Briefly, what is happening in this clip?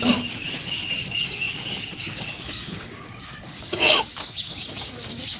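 Farmyard sounds.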